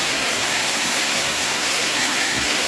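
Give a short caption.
Heavy rain falling steadily, an even hiss with no breaks or separate drops standing out.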